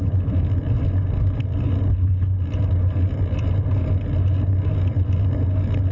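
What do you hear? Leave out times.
Steady, loud low rumble of city street traffic and road vibration picked up by a bicycle's seat-post-mounted GoPro Hero 2 while riding among trucks, vans and buses, with faint scattered ticks of small rattles.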